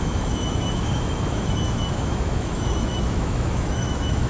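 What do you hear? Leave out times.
Steady outdoor background noise: a continuous low rumble with hiss and a few faint steady high tones, with no distinct events.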